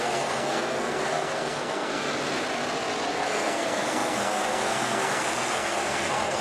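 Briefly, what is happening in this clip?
A pack of Midwest Modified dirt-track race cars running at racing speed. Their V8 engines make a loud, continuous blend that rises and falls in pitch as the cars accelerate down the straights and lift for the turns.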